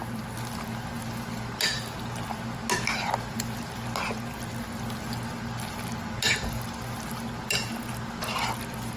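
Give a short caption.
A spoon stirring shredded chicken into a thick, creamy pot pie filling in a glass mixing bowl, with a handful of sharp clinks of the spoon against the glass.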